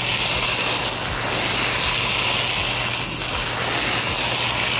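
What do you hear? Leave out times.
A steady jet of water spraying from a hand-held wand nozzle onto an aluminium radiator's fins, rinsing coil cleaner out of them.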